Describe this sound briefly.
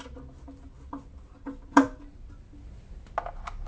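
Scattered clicks and light metal knocks from handling the bench grinder's wheel guard and working its screws with a screwdriver, a few of them ringing briefly.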